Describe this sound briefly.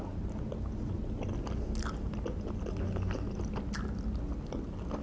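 A woman eating: chewing food, with scattered short, sharp, wet mouth clicks, a few of them louder than the rest.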